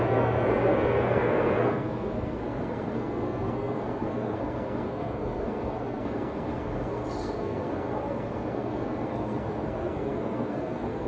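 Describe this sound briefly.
Train noise in an underground railway station.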